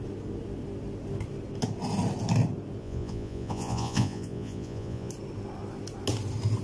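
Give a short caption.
Handling sounds of opening a cardboard box: taps and clicks from a hobby craft knife.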